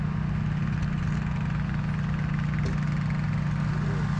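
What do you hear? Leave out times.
A boat motor running steadily with an even, low hum.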